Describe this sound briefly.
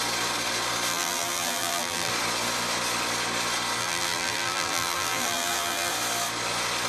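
Bench-top combination belt and disc sander running steadily with a low motor hum, sanding a wooden banjo bridge blank flush against its sanding disc.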